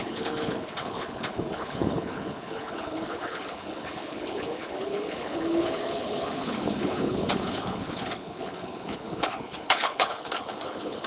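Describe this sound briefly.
Metal grill parts being handled and fitted: irregular clanks, knocks and rattles.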